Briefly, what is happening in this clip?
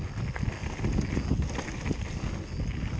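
Mountain bike descending fast on a gravel trail: tyres rolling over the gravel, with frequent knocks and rattles from the bike over the bumps, under wind noise on the microphone.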